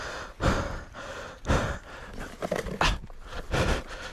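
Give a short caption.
A Yamaha YZ250F dirt bike being wrestled upright, with scraping, clattering and rustling in dry leaves.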